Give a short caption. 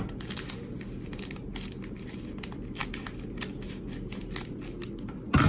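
Paper-and-foil trading-card pack wrapper crinkling and cards being handled and slid against one another in the hands.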